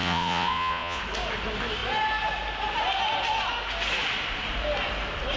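Voices shouting and calling across an ice hockey rink during play, with scattered short clacks of sticks and puck.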